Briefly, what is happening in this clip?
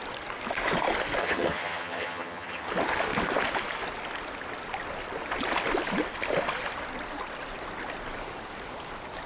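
River water flowing steadily.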